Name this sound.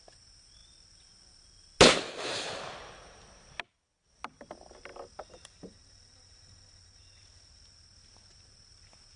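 rifle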